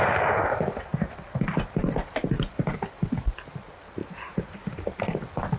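A single handgun shot right at the start, dying away over about a second, followed by the rapid hoofbeats of a galloping horse.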